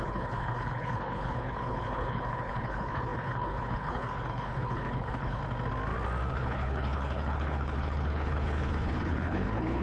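Paramotor engine running steadily at low throttle, then throttled up about six seconds in, rising in pitch and getting louder with a stronger low drone.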